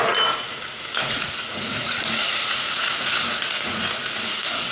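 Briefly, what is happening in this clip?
Bacon, sausage and chopped onion sizzling steadily in a stainless steel pot while being stirred with a spatula, with scattered scraping clicks.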